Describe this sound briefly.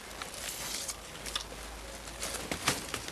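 Young goats eating pumpkin pieces from a metal bowl, with crunching clicks over straw bedding.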